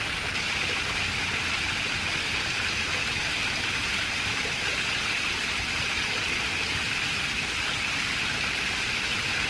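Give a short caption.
Small creek waterfall trickling over a stone ledge into a pool: a steady splashing hiss of falling water, with a few faint ticks now and then.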